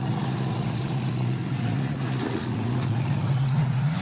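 Oldsmobile sedan engine running open through an exhaust cut off after the Y-pipe, held at steady high revs under full load as the car climbs a steep dirt hill.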